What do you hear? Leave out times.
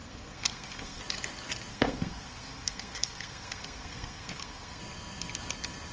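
Small scattered clicks and taps of a precision screwdriver and fingers on a floppy drive's metal chassis and head mechanism.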